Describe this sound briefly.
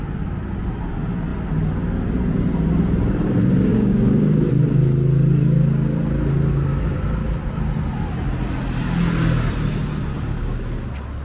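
Road traffic on a town street: a steady low rumble.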